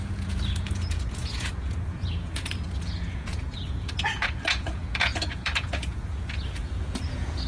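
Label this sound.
soda fizz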